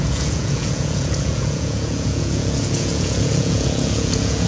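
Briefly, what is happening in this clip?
Low, steady drone of an engine running, a vehicle idling or passing, with a few faint short crackles.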